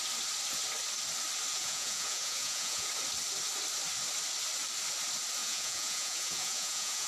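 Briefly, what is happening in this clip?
A steady, even hiss, with faint soft squishing and small ticks of cooked rice and curry being mashed and mixed by hand on a steel plate.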